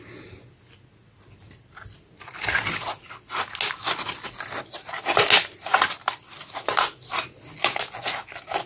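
Hands squeezing and kneading slime: wet crackling and squishing with many sharp clicking pops, a few of them much louder. It starts about two seconds in and dies away near the end.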